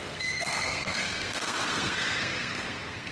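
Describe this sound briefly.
Badminton doubles rally.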